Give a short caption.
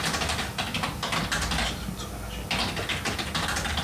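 Typing on a computer keyboard: rapid, irregular keystrokes with a few brief pauses.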